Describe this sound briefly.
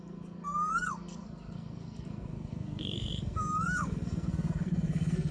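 Asian koel (koyal) calling.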